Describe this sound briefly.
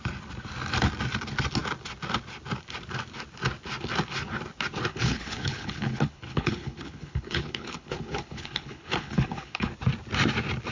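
Scissors cutting and scraping along packing tape on a cardboard box: a steady stream of irregular scratches, clicks and crinkles from the tape and cardboard.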